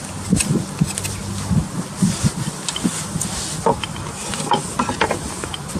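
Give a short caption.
A knife whittling a green stick: short scrapes and irregular clicks of the blade on the wood.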